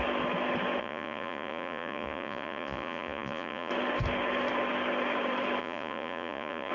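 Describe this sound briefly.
Steady hiss and hum of an open radio link from the Soyuz spacecraft, with two faint whistle tones held throughout.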